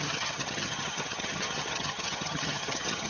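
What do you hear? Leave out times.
TopGun Mr. Cameraman firework fountain catching and spraying.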